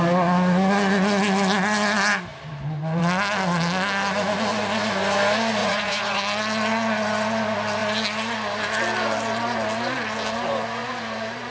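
Rally-raid car engine running hard at high, fairly steady revs, with a sharp break in the sound about two and a half seconds in before the engine note picks up again.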